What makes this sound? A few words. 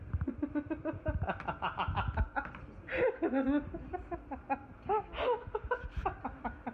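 laughter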